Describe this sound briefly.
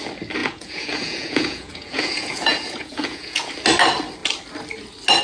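Metal spoon clinking and scraping against a ceramic bowl as food is scooped up, in short irregular clicks, with chewing between scoops.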